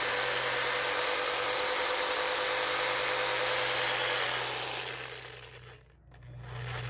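Hyper Touch 6.5-amp corded reciprocating saw running with a steady whine, its blade cutting through thin green birch branches. It winds down to a stop about six seconds in, then runs again near the end.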